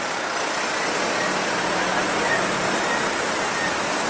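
City road traffic: cars passing close by, a steady hiss of tyres and engines.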